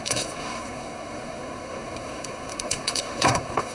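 Scissors snipping a small spot out of black ribbon, a few short clicks near the start. This is followed by a handful of sharper clicks and a louder knock about three and a half seconds in as the scissors are put down on the table.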